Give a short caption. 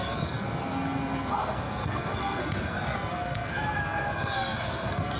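Indoor volleyball hall ambience: a steady din of many voices from players and spectators.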